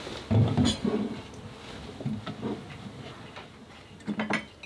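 Scattered light knocks and clicks of small objects being handled and set down, with a few heavier thuds about half a second in and a quick cluster of sharp clicks near the end.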